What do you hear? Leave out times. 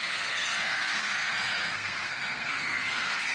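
A large flock of small songbirds calling all at once: a dense, continuous din of many overlapping high calls.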